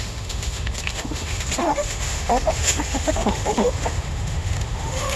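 Backyard hens clucking, a quick run of short calls about one and a half seconds in and a longer rising-and-falling call near the end. Their feet scratch through dry leaves in scattered light clicks.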